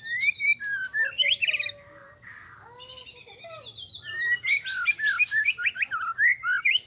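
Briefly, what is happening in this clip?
Male white-rumped shama singing loudly in about half a dozen bursts of varied phrases, including fast even trills, with short pauses between them.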